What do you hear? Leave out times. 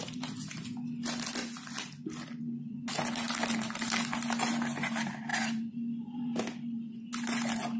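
Paper and paperboard rustling and crinkling as hands lift a paper-wrapped packet of fries out of a Happy Meal box and handle the box.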